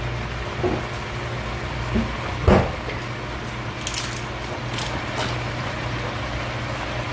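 Shrimp cooking in a steel wok over a steady low hum; one sharp knock about three seconds in, then a few small crackles and pops from the pan.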